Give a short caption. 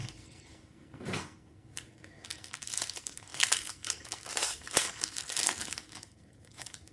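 Foil trading-card pack being handled and torn open, with its small cardboard box being opened.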